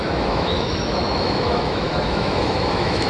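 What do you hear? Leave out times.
A JR East 185 series electric train pulling into a station platform, its running noise growing louder as it comes alongside, with a thin high squeal as it slows.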